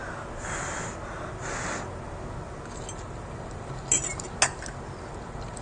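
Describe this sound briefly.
Metal cooking utensils clinking against the metal wok and a plate.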